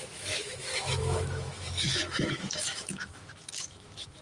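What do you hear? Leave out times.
Thin clear plastic bag of costume jewellery crinkling and rustling as it is handled, with small clicks of the pieces inside.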